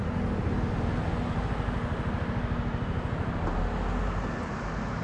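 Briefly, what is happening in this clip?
Motorbike engine running with wind and road noise while riding along a road, the engine note shifting as it speeds up and slows.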